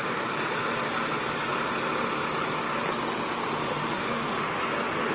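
Diesel engines of parked fire trucks running steadily, a loud even noise with a low constant hum.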